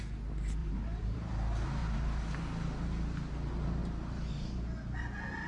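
A rooster crowing once near the end, a long held call, over a steady low rumble.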